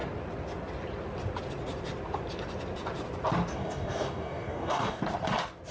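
A pit bull sniffing and panting with its nose on a plastic puzzle treat toy. Three sharp clacks come about three and a half, four and a half and five and a half seconds in, as the toy is knocked about.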